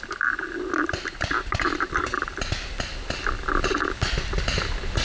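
Rustling and scraping close to the microphone, broken up by many small scattered clicks: handling noise from a marker-mounted camera being shifted about.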